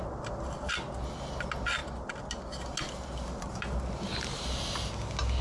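Scattered sharp metallic clicks and ticks, two of them louder (about half a second in and about two and a half seconds in), from a long 3/16 Allen wrench being worked in the handguard screw of a Diamondback DB15 AR-15 rifle, with a brief scraping rustle near the end over a low hum.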